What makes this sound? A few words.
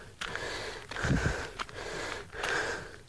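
breathing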